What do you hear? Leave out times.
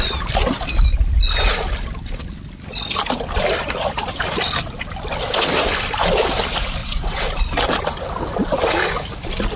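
Sea water splashing and sloshing irregularly against the hull of a small fishing boat out at sea.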